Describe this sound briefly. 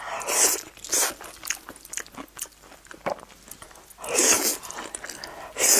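Close-up eating sounds of saucy wide flat noodles.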